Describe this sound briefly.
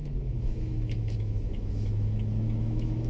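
BMW car engine accelerating hard through the gears, heard from inside the cabin. The pitch climbs with each rev and falls away at every upshift, in several pulls one after another.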